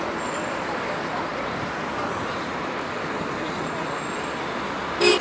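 Steady city street noise: road traffic running past, with faint voices of passers-by early on.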